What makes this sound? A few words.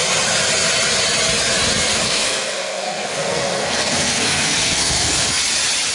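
steam locomotive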